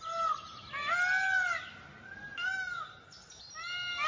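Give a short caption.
Peacocks giving loud, short honking calls again and again, each call rising and falling in pitch, about a dozen in quick runs, some overlapping as more than one bird calls.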